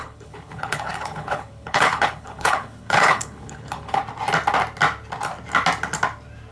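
Marbles clicking against one another and against a red plastic Brainvita board as they are picked out of its holes by hand and set in the groove round the rim: a quick, irregular run of small clicks and knocks.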